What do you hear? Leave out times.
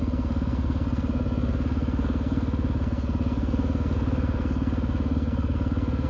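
Honda XR650R's big single-cylinder four-stroke engine running at low, steady revs as the dirt bike is ridden slowly on a trail.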